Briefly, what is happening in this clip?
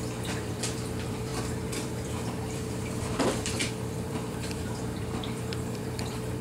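Raccoon eating dry cat food from a bowl: faint crunching and small clicks of kibble and bowl.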